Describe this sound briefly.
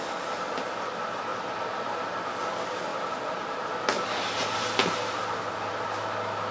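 Electrically driven 1.5 kg rotor spinning up under speed control: a faint, steady hum with a few high tones over a soft hiss.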